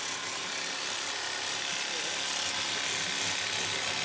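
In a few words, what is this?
electric knife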